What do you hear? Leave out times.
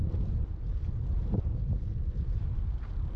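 Wind buffeting a GoPro 8's microphone on a moving bicycle.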